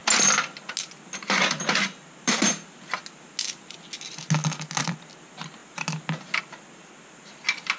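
Small quarter-inch-drive Husky steel sockets clinking against one another and clattering as they are handled and set down one by one, in a string of sharp clinks, loudest about two and a half seconds in.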